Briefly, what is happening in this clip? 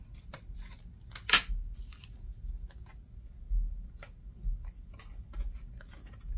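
Paper ephemera being handled on a tabletop: crisp rustles and taps as scraps and tags are picked up and laid down.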